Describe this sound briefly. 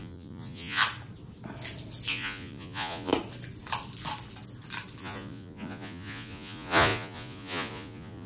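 Packaging rustling as a rubber-backed mat is unwrapped and handled, in irregular bursts.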